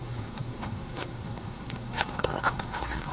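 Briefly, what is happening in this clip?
Hobby knife blade cutting and picking at the foam tail of a model plane to cut out the old vertical fin: faint, scattered small scratches and clicks.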